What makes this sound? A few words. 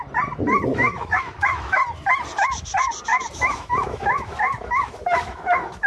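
dog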